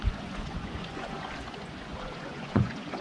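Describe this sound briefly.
Small waves lapping and gurgling against the plastic hull of an Old Town Sportsman 106 kayak.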